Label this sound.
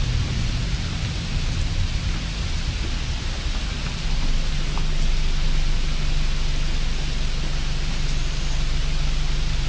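noise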